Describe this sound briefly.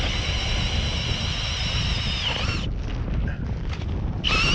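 Cordless drill spinning an ice auger down through hard-packed snow and lake ice, its motor whining steadily and stopping and restarting a few times. Wind rumbles on the microphone throughout.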